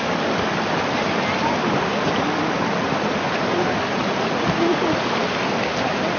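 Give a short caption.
Shallow woodland stream running over stones and small drops: a steady noise of flowing water.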